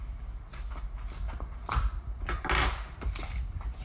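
Paper envelope being torn open and its contents handled: a few short rustles and crinkles, the loudest about three seconds in, over a low steady hum.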